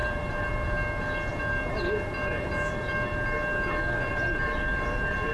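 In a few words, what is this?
crossing bell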